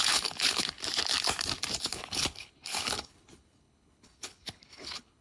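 Pokémon booster pack's foil wrapper being torn open and crinkled: dense crackling for about three seconds, then a few short, softer rustles.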